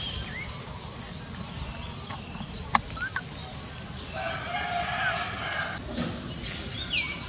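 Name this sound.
rooster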